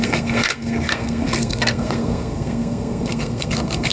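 A marker scratching and squeaking across a bowling ball's surface as lines are drawn along a layout template, with irregular light clicks and taps from the template and hands on the ball. A steady low hum runs underneath.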